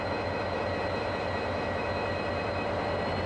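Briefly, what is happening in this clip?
KiwiRail DFB class diesel-electric locomotive running with a steady high whine over the engine's pulse.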